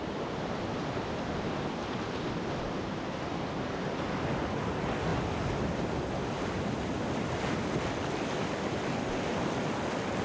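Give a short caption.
Steady, loud rush of river whitewater rapids.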